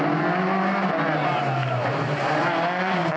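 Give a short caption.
Rally car engines revving hard as they pass, the pitch climbing and falling with the gear changes.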